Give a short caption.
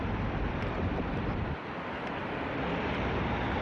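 Steady city road traffic, buses and cars running close by, heard from a moving bicycle with wind rumbling on the microphone.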